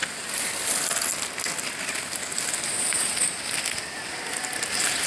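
Footsteps crunching through dry cut-grass and straw mulch: a faint irregular crackling with a few sharp snaps.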